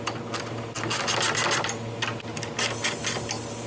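Wrench tightening a bolt on a steel pole-mount sign bracket, giving a run of quick metallic clicks that come thickest about a second in and thin out near the end.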